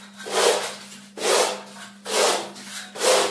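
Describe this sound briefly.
A plastering float rubbed over fresh bark-beetle (koroed) decorative plaster on a wall to raise its grooved texture.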